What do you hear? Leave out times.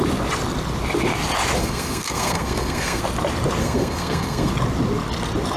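Water lapping against the hull of a small boat over a steady low rumble.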